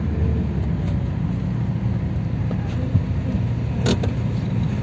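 Car engine running at low speed in stop-and-go traffic, heard from inside the cabin as a steady low hum. A short sharp click sounds about four seconds in.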